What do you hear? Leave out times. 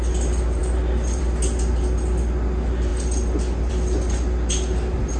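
A dog moving about, with scattered faint clicks and light jingles, over a steady low electrical hum.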